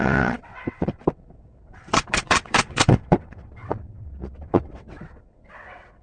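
A steady motor hum cuts off about half a second in. Then comes a quick run of about eight sharp snaps in just over a second, with a few lighter knocks after: a pneumatic brad nailer firing brads into wood.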